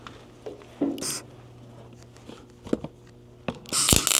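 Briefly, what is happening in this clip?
Wire-feed (MIG) welder arc crackling steadily as a steel chain is welded onto a sheet-metal toolbox.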